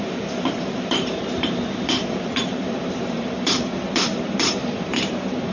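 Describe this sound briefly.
Hammer blows on a steel punch driven into the eye of a red-hot steel hammer head on the anvil, expanding the eye: about a dozen sharp metal-on-metal strikes in uneven groups.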